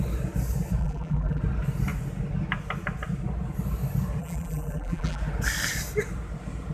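Wind buffeting the microphone on the deck of a ship under way, over a steady low hum from the vessel's engine. A few quick light clicks come a little past two seconds in.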